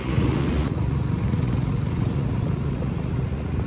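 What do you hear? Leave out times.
Motorcycle engines running, with the rider's own bike moving off and riding through city traffic.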